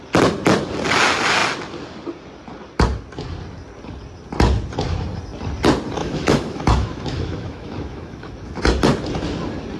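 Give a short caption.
Aerial firework shells bursting in a display.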